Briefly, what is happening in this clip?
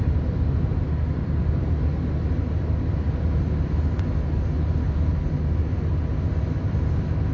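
Steady low rumble of a car cruising on an expressway at about 100 km/h, with road and tyre noise heard from inside the cabin.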